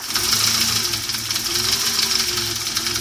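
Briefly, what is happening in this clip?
Saab 900 Turbo 16's 2.0-litre turbocharged four-cylinder engine idling steadily through a stainless steel exhaust.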